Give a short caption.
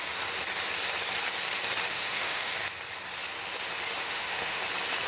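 Chopped onions and tomatoes sizzling steadily in hot oil in a non-stick kadai over a medium flame, stirred with a wooden spatula.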